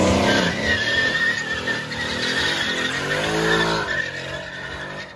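Mercedes-AMG C63's V8 revving hard while its rear tyres spin and squeal through a smoky donut. The engine note climbs and falls near the start and again about three seconds in, with a steady tyre screech between, then fades near the end.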